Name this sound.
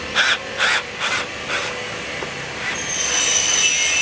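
cordless drill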